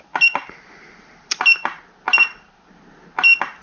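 Kingbolen BM580 battery analyzer's keypad beeping as its buttons are pressed to back out of its menus: several short high beeps, some in quick pairs, each starting with a click.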